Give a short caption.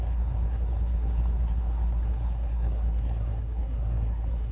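Semi truck's diesel engine running, heard from inside the cab.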